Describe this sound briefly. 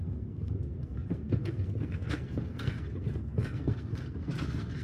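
City street noise.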